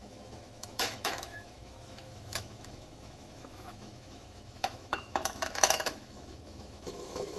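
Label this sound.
sizzling oil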